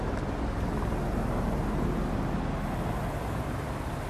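Steady low rumble of distant city traffic, an even background noise with no distinct events.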